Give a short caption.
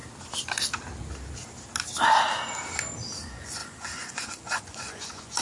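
Gloved fingers rubbing cream over a plastic blister bubble, with faint handling noise.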